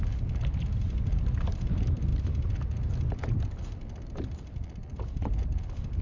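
Strong wind buffeting the microphone, a heavy, steady low rumble, with scattered short ticks and splashes above it.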